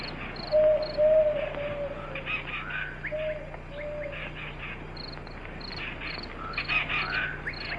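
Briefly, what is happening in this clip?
Night-time ambience of crickets chirping steadily in rapid, even pulses.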